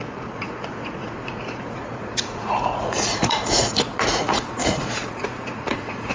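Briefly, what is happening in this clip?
Close-up eating sounds: light clicks of chopsticks in a stainless steel bowl of bibimbap.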